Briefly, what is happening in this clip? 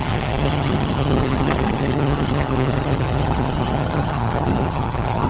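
Mountain bike rolling down a dirt double track: a steady rumble of tyres on dirt, with a few light knocks along the way.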